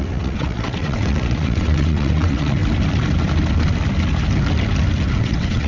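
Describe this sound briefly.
Ryko SoftGloss MAXX soft-touch automatic car wash spraying and scrubbing a car, heard from inside the cabin as a steady, rumbling wash of water and cloth brushes on the body.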